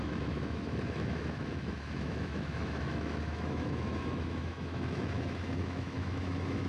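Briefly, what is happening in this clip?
BMW R1200GS boxer-twin motorcycle engine running steadily at road speed, heard from the rider's position with wind noise over the microphone.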